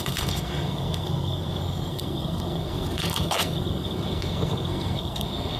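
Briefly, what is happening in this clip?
Catfish skin being pulled off with pliers: a few short crunching, tearing sounds and clicks over a steady low hum.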